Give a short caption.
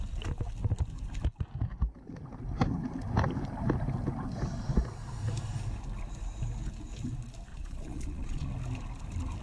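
Underwater sound of scuba diving: rumbling, gurgling bubbles from a regulator's exhaust.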